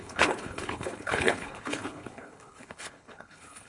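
Mountain bike jolting down concrete steps: knocks and clatter of the wheels and frame dropping off each step edge, loudest in the first second and a half, then softer rattling. A few faint short falling whistles sound in the second half.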